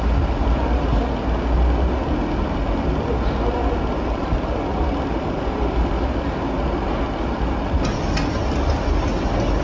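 Steady low rumble in the background, with a few sharp clinks of dishes and steel bowls against a stainless steel sink near the end.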